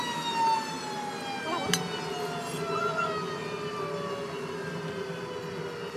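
A machine's motor whining as it winds down, the pitch falling slowly and steadily, with one sharp knock about one and a half seconds in.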